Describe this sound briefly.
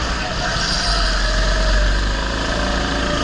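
Rental go-kart driving on an indoor track, heard from on board: a steady motor note whose pitch rises and falls with the throttle through the corners, over a heavy low rumble.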